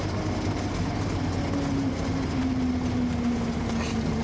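Single-engine Cessna's piston engine and propeller running at low power, heard from inside the cabin as a steady hum, one tone sinking slowly in pitch as the plane rolls out after landing.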